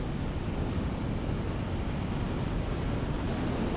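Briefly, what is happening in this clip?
Steady wind rush over the microphone of a moving motorcycle, mixed with the bike's engine and tyre noise at road speed.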